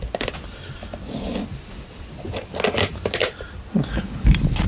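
Small objects being handled on a desk: a few sharp clicks, the loudest about three and a half seconds in, with soft rustling between them.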